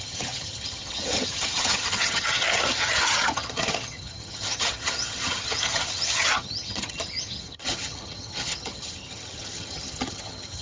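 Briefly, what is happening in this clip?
Steel trowel scooping and scraping wet cement mortar and spreading it onto a brick wall: irregular scrapes, slaps and clicks, a few of them sharply louder, over a faint steady high tone.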